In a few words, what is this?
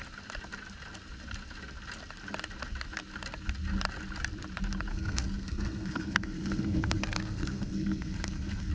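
thunder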